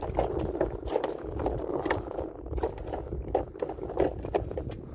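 Irregular knocks, taps and rustles of a just-caught pike being handled in an inflatable boat, with one loud knock about three and a half seconds in.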